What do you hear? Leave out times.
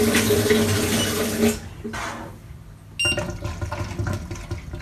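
Water rushing into a Fisher & Paykel Aquasmart washing machine as its water valves are switched on one at a time from the service-menu component test.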